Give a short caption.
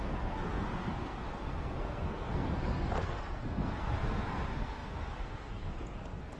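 Sea waves washing and splashing in choppy water, with heavy wind rumble on the microphone.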